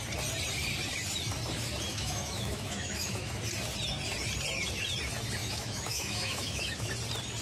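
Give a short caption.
Many small caged songbirds chirping and twittering together, with short, high calls overlapping continuously.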